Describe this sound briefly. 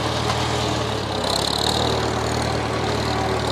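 Antique tractor engine running steadily under work.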